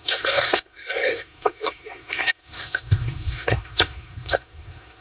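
People biting, tearing and chewing roasted goose meat: scattered small mouth clicks and smacks, with a short louder noise about half a second in.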